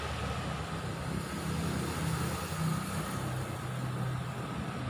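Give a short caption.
Steady low engine rumble in the background.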